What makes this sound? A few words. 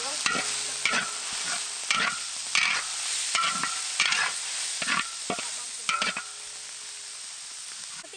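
wok stirring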